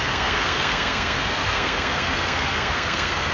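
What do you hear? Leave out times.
Heavy rain pouring steadily onto a road and pavement, a steady even hiss.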